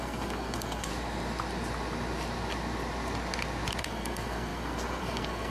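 Steady hum and hiss of a room air conditioner, with a few light clicks from handling the PSP and its USB cable, the loudest pair about three and a half seconds in.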